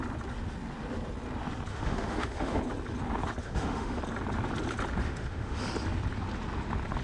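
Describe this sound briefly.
Ride noise from an electric mountain bike on a rough trail: a steady rushing noise with frequent small knocks and rattles.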